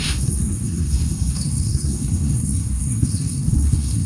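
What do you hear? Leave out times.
Open-air field ambience: a steady high-pitched insect chorus over a low rumble, with a few brief rustles in the grass.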